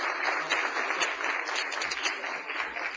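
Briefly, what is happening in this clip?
Legislators applauding in the chamber.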